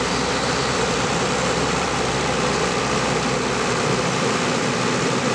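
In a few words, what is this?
paver engine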